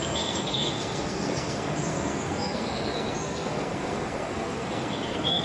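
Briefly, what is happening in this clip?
Steady noise of flowing river water, with small birds calling repeatedly above it in short chirps and quick trills.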